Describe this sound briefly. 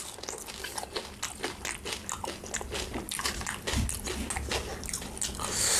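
Close-miked crunching and chewing as crisp, hollow pani puri shells topped with raw green chillies are bitten and eaten. Dense crackly chewing runs throughout, with a few louder, sharper crunching bites standing out.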